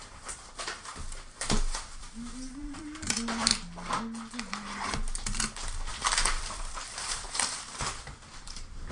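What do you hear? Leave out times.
Plastic wrappers of Upper Deck hockey card packs being torn open and crinkled, with cards shuffled and set down in a steady run of rustling. Two sharper knocks stand out.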